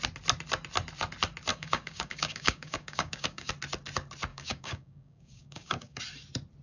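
A deck of cards being shuffled: a rapid run of crisp card flicks that stops about five seconds in, followed by a few softer slides and rustles of the cards.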